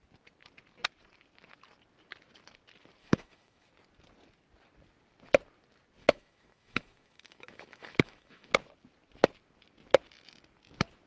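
Ice being chipped with a hand tool: about a dozen sharp, hard knocks on ice. They are few at first, then come in a steady run of roughly one a second through the second half.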